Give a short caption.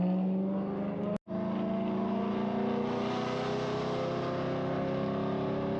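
Straight-piped BMW E92 M3's V8, with no mufflers or resonators, pulling through the gears, heard from inside the cabin and very loud.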